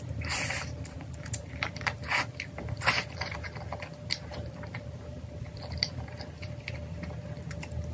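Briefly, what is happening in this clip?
Close-miked chewing and eating of cheese-topped spicy braised chicken, with wet mouth sounds and occasional sharp clicks of chopsticks and a spoon against the bowl and tray.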